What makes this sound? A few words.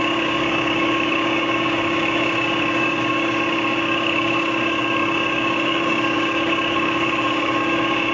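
air compressor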